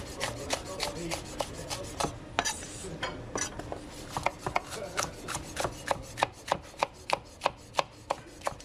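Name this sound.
kitchen utensil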